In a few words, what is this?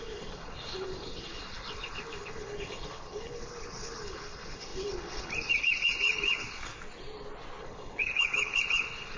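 bird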